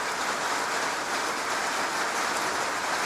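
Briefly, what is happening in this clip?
Steady rain falling on a garage roof.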